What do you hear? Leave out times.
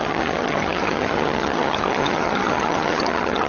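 Stream water running over rocks, a steady rush, with scattered small clicks and knocks as stones are shifted by hand.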